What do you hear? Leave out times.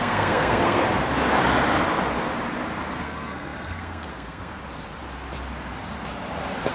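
Road traffic.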